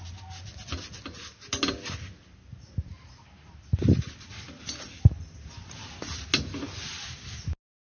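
Sponge rubbing and scrubbing over a rusty wrought-iron frame in short scratchy strokes, with a few sharp knocks against the metal in between.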